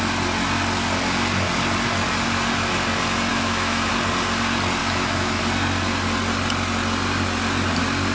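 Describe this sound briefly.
A small engine running steadily, a constant hum that never changes pitch or level.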